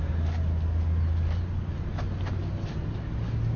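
Low, steady engine drone, its pitch stepping up slightly a little after two and a half seconds in, with a few faint clicks over it.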